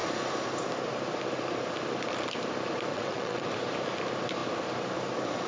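Rheem central air conditioner's outdoor condensing unit running steadily, its compressor hum under the condenser fan's even whoosh, with a few faint clicks. The unit is in normal cooling operation, still settling in its first minutes after start-up.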